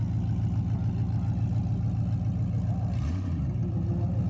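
Drag-race pickup's engine idling loud and choppy as the truck creeps forward, with a brief dip in the note about three seconds in.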